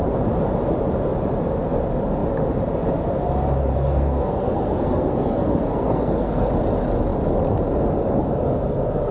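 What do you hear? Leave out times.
Steady wind and road noise from riding a bicycle in city traffic, with buses and cars running alongside.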